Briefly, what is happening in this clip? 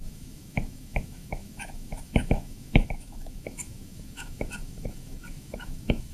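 Stylus tapping and stroking on the glass screen of a 12.9-inch iPad Pro while drawing.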